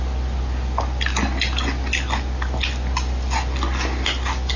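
Close-up chewing of chewy beef-skin strips: short wet mouth clicks and smacks, about two or three a second, starting about a second in.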